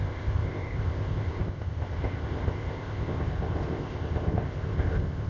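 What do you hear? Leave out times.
Steady rumble of an Amtrak passenger train running at speed, heard from inside a car.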